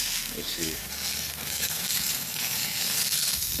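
Beef roast sizzling on the mesh grate over an open wood fire, with a steady hiss as fat drips into the flaring flames.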